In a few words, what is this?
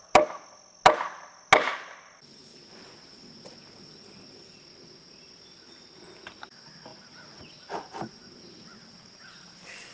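wood knocking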